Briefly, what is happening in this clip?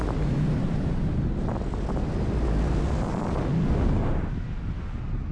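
Wind buffeting the microphone of a camera flown alongside a paraglider in flight: a deep, steady rush of airflow that swells and eases a little.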